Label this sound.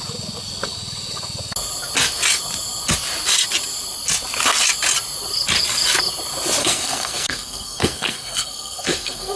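insects and knocks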